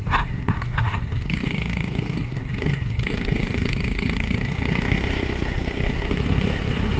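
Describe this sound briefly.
Small ATV engine running steadily as it rides along.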